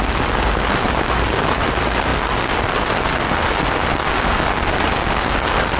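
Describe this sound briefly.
Steady rain falling on wet stone paving and garden trees, an even dense patter throughout.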